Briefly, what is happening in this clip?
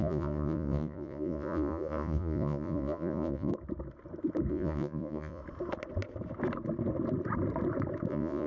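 Scuba divers' exhaled air bubbling from their regulators, heard underwater through the camera housing: muffled gurgling and rumbling in surges, with scattered clicks and knocks.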